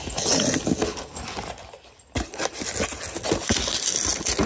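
Hands handling a blind-box toy's small cardboard box and foil wrapper: crinkling and scattered light taps and clicks, with a brief lull about two seconds in.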